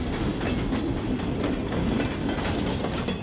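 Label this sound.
steam train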